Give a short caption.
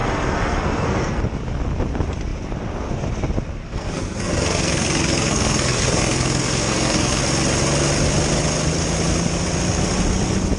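Twin Honda four-stroke engines of a Prokart racing kart at race speed, heard onboard.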